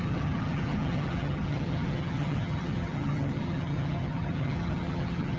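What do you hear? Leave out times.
Steady low rumble of a car driving in slow traffic, heard from inside the cabin: engine and tyre noise.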